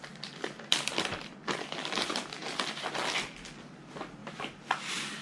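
Clear plastic bag crinkling as a folded T-shirt is pulled out of it and handled. The crackling is irregular, with sharp snaps about half a second in and again near the end.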